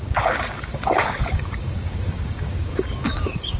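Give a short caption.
Low wind rumble on the microphone.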